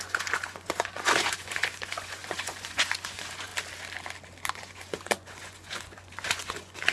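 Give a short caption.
Plastic mailer packaging crinkling and rustling as hands pick it open, a steady run of small crackles.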